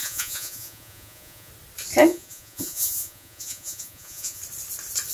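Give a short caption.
Wooden craft stick stirring thinned acrylic paint in a plastic cup.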